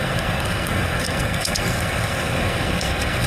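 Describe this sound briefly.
Metal tongs clicking against a wire grill grate as chunks of meat are handled over charcoal.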